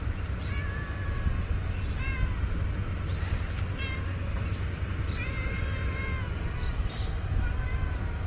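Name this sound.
cat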